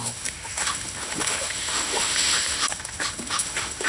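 Geese and ducks calling at close range: short low calls, one at the very start and another about one and a half seconds in, with scattered sharp clicks.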